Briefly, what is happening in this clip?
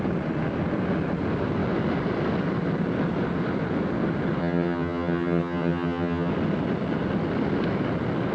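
Steady road and wind noise of a car travelling at highway speed, heard from inside the cabin.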